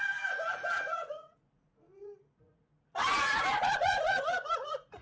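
Men screaming and laughing in excitement, cheering a win. The outburst breaks off for about a second and a half, then bursts out again loudly and high-pitched.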